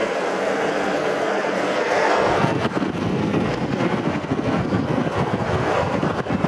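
A car driving fast on a dirt road, heard from inside as a steady rush of tyre and engine noise. About two and a half seconds in, wind starts buffeting the microphone with a rough, gusty noise that lasts until near the end.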